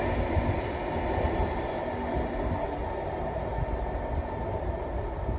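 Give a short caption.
Freight train of box wagons rolling away on the rails, a steady rumble of wheels that slowly fades.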